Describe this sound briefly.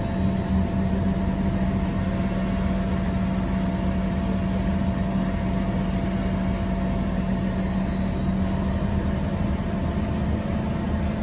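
Steady engine and airflow noise inside the cabin of an Embraer EMB145 regional jet.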